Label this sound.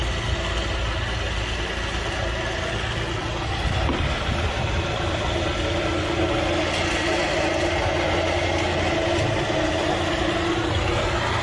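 engine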